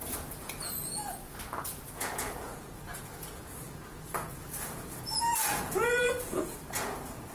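A dog whimpering: a sudden sharp cry a little past halfway, then a quick run of short whines that bend down and up in pitch. Soft knocks and handling noise come and go around it.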